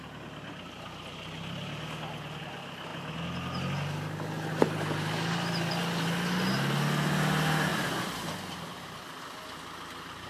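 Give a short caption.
Off-road vehicle's engine working at low speed, its note rising and falling over and over.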